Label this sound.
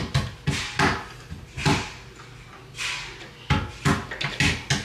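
table slapping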